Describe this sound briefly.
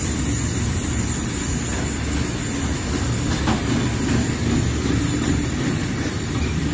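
Container freight train's wagons rolling past: a steady rumble of wheels on rail.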